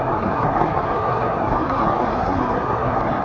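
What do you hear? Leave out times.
Steady, unbroken running noise of a vehicle on the move, with no change in pitch or speed.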